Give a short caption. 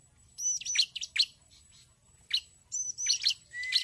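Bar-winged prinia (ciblek) singing loudly and persistently.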